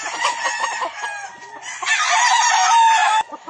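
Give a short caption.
Gamefowl roosters crowing, one crow after another with short breaks, several birds overlapping at times.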